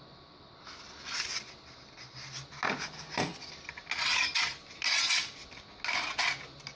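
Plastic XTAR VC4 battery charger being handled: two sharp knocks as it is put down on a hard countertop, then three short scraping rubs as fingers work over its battery slots.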